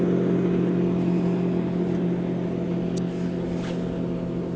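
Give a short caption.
Steady, low drone of a boat engine running out on the river, slowly fading.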